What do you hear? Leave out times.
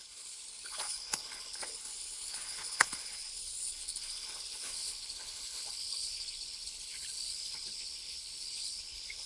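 Insects chirping in a steady, high, pulsing chorus, with scattered soft clicks and rustles.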